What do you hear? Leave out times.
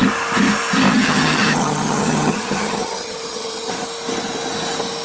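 Shop vacuum running steadily with a constant whine as it sucks up shavings.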